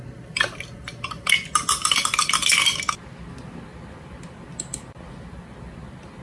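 Ice clinking in a glass mason-jar mug of iced milk as it is handled, a quick run of light glassy clinks lasting a couple of seconds, followed about four and a half seconds in by two faint clicks.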